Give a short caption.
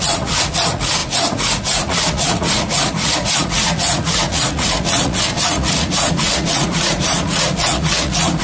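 Carl Schlieper Tjap Mata hand saw cross-cutting a teak beam in a steady, even rhythm of back-and-forth strokes.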